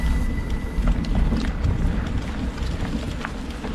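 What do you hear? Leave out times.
Wind rumbling on the microphone while riding a bicycle, with scattered light clicks and knocks from the bike rattling over rough ground.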